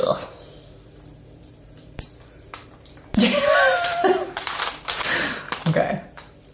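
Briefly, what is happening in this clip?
A knife scraping and prying candle wax and broken glass out of a jar, with sharp clicks and scrapes.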